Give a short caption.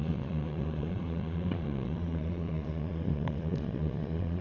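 A steady low engine rumble with a faint even hum, like an idling vehicle.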